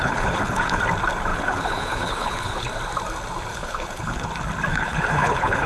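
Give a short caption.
Scuba diver breathing through a regulator underwater.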